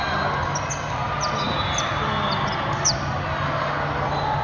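Volleyball-hall ambience: balls bouncing on the hard sport courts and a few short, sharp high squeaks like sneakers on the court, over a steady low hum and the general din of the hall.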